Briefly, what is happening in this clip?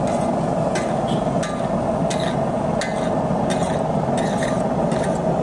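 Flat metal spatula scraping and clacking on a large iron tawa as egg bhurji is stirred, chopped and piled, in irregular quick strokes. A steady loud roar runs underneath.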